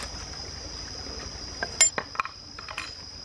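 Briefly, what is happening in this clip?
Stream trickling over rocks under a steady high-pitched drone.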